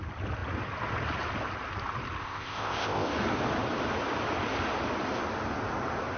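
Surf washing up a sandy beach: a wave breaks and rushes in, swelling to its loudest about three seconds in and slowly easing off. A steady low rumble of wind on the microphone runs underneath.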